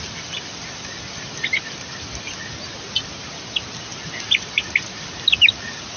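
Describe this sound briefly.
Birds chirping faintly over a quiet background.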